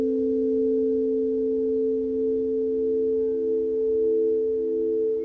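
Crystal singing bowls sung by circling mallets around their rims: two pure tones held steadily together, with a third tone coming in about two seconds in and swelling and fading in a slow pulse.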